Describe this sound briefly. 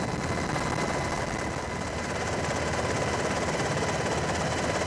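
Helicopter in flight: steady rotor and turbine noise with a constant high whine, swelling slightly in level now and then.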